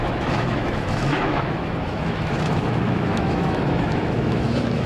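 Several outlaw-class racing stock cars running around a short oval track, a steady, loud engine rumble.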